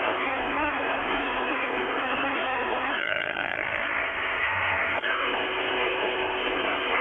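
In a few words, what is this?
static noise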